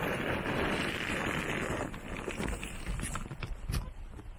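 Loose gravel crunching and scraping under a hiker sliding down a steep scree slope on his backside, steady for about two and a half seconds. Then comes one sharp knock and a few scattered stone clicks, and it cuts off suddenly near the end.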